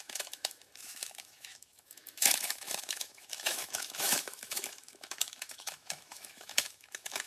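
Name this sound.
plastic wrapper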